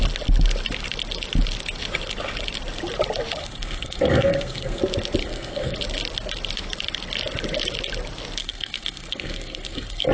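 Underwater sound on a night reef dive: a steady crackle of fine clicks, with a louder rush of moving water about three and a half seconds in and again about nine and a half seconds in.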